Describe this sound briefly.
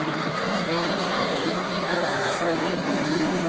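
A pack of winged sprint cars racing, their engines loud and unbroken, with pitches that glide up and down as the cars lap and pass by.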